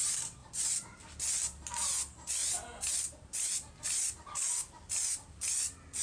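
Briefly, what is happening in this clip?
A brush scrubbing a wet transistor-radio circuit board: a steady rubbing hiss.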